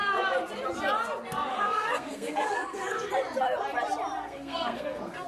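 Overlapping chatter of several voices, children's and adults', with no clear words.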